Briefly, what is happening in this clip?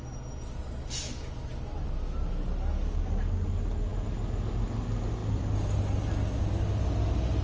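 Interior of a city bus.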